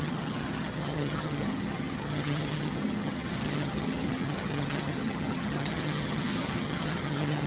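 Steady low droning background hum of a large store, with a few faint light clicks and taps, a small cluster of them near the end.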